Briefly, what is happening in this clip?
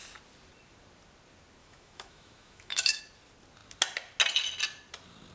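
Large plastic toy building bricks clicking and clattering as a small child handles and stacks them.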